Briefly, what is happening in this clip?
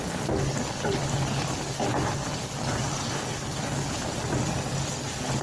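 Prawn curry sizzling in a pan, stirred with a wooden spatula that scrapes and knocks against the pan now and then.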